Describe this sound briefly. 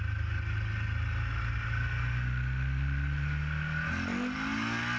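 Ducati 900 SS air-cooled L-twin engine pulling away from a stop.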